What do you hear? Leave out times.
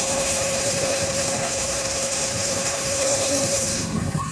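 CNC router spindle with a small end mill cutting a clear plastic panel: a steady high whine over a bright cutting hiss.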